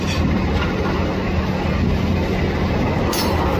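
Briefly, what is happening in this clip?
A heavy utility truck's engine running steadily at idle, a constant low rumble.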